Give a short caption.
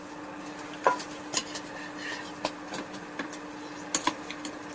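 Scattered light clicks and clinks of chopsticks and utensils against dishes, over a steady low hum.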